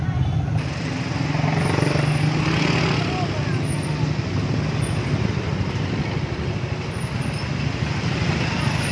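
Road traffic of many motorbikes and a vehicle or two running and passing at close range, a steady mixed engine noise with people's voices among it.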